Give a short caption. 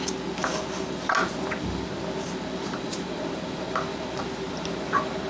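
A few short knocks and scrapes of a craft stick against the jar and the bowl while petroleum jelly is scooped out and wiped off.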